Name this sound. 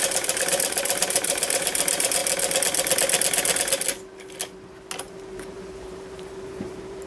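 sewing machine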